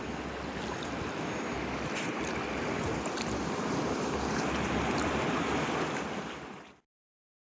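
Fast-flowing river rushing over rocks, a steady noisy rush that swells slightly, then cuts off suddenly near the end into dead silence.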